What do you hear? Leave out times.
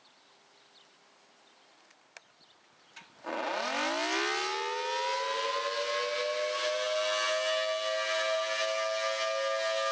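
Federal Signal Thunderbolt 1003 outdoor warning siren sounding the noon whistle, the town's daily midday signal rather than an alarm.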